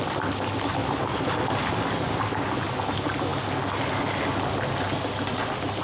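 A pot of curry broth at a hard, rolling boil, bubbling steadily with a light crackle.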